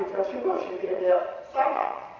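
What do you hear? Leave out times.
A voice intoning a prayer in short, evenly pitched phrases, with two brief pauses.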